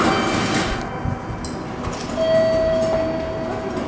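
Railway station concourse noise with a rush of sound in the first second, then a steady high tone held for about a second and a half from just past halfway.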